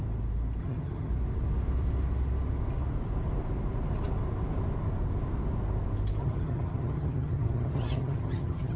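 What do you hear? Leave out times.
Semi-truck tractor running bobtail, without a trailer, at road speed, heard from inside the cab: a steady low engine drone with road noise.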